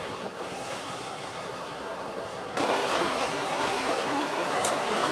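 Ocean surf breaking and washing against coastal rocks, a steady rushing that steps up louder about three seconds in.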